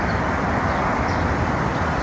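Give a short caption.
Steady rushing of ocean surf that slowly swells, with faint, short high chirps scattered through it.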